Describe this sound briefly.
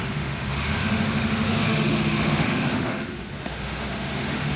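Lifted off-road truck's engine running at low revs as it crawls over a rocky creek bed, with a few brief revs.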